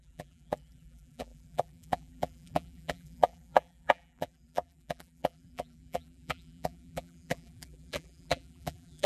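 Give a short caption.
Wooden pestle pounding in a wooden mortar.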